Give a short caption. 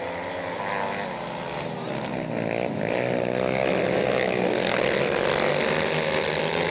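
Racing ATV engines at high revs as a pack of quads races by on a dirt track, several engines overlapping and wavering in pitch as they rev through the turns.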